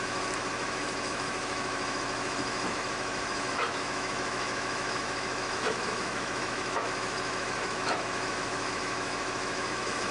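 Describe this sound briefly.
An engine idling steadily, with a few brief sharp knocks now and then.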